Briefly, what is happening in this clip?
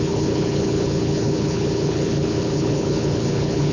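Air compressor feeding an airbrush, running steadily with a constant hum and hiss.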